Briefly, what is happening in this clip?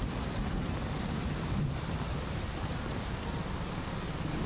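Heavy rain pouring steadily, a dense even hiss with a low rumble underneath.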